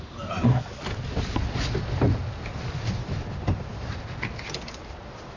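A canoe being pulled and handled: irregular hollow knocks and scraping over a low rumble of handling noise, with the loudest knocks about half a second in and near the middle.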